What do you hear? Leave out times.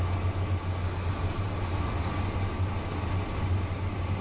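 Passenger train running at speed, heard from inside the carriage: a steady low rumble of wheels on rails.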